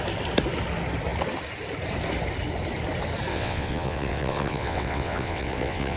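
Shallow creek flowing steadily over a rocky riffle, with one sharp click a little under half a second in.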